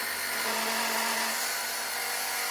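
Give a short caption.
Milwaukee Fuel metal-cutting circular saw running at full speed and cutting through steel plate.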